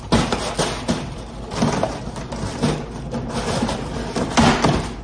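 Light clicks and knocks of kitchen decorations being handled and set down on a counter, the sharpest about four and a half seconds in.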